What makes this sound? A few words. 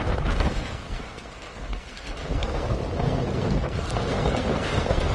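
wind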